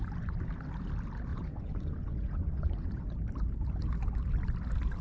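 Water lapping and trickling against a kayak hull, with many small faint ticks over a steady low rumble.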